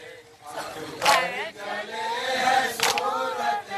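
Men's group chanting a nauha lament into a microphone, the voices resuming after a short breath about half a second in. Sharp strikes of chest-beating (matam) mark the beat, two of them here, evenly spaced about every second and three quarters.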